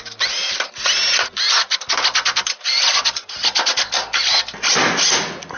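Cordless drill/driver running in repeated short bursts to drive screws into the sheet-metal rear panel of an electric range. Its motor whine rises and falls with each burst, with a longer run about four and a half seconds in.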